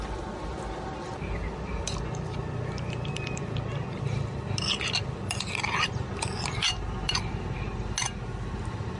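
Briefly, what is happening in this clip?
Metal spoon tapping and clinking against an aluminium bowl in scattered strokes as dessert ingredients are mixed.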